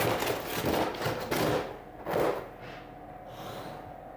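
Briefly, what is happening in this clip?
A sheet of cardboard scraping and rustling against the woven seagrass sides of a storage basket as it is pressed down into the bottom.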